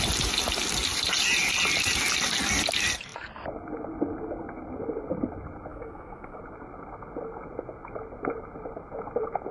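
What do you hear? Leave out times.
Fish frying in hot oil.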